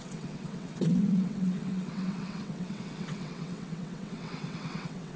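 A single sharp knock on the work table about half a second in, followed by a brief low ring. After it comes faint rustling as gloved hands take hold of the wet poured canvas and tilt it.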